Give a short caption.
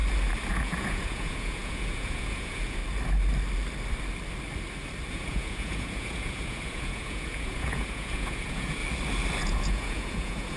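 Wind buffeting an action camera's microphone in gusts.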